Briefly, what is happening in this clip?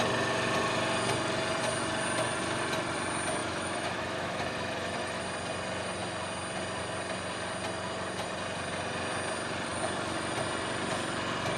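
PharmX high-shear granulating mixer running, its chopper at about 1400 rpm.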